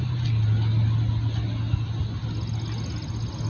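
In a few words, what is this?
truck engine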